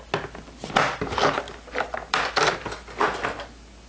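Hard plastic double-sided tackle boxes being handled on a wooden table: a quick run of about ten sharp plastic clicks and knocks from lids, latches and boxes set down, the loudest about a second in.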